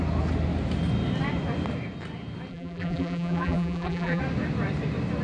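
Running noise inside a SMART diesel multiple-unit passenger train: a steady heavy rumble in a tunnel, easing off a little about one and a half seconds in.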